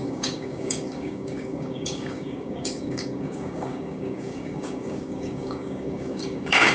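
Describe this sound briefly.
Close-up eating sounds: fingers squishing rice and curry against a plate and chewing, with many small wet clicks.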